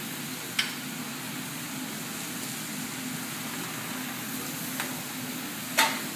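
Food sizzling on a hot teppanyaki griddle, with sharp clicks of a metal spatula striking the steel about a second in and twice near the end, the last the loudest.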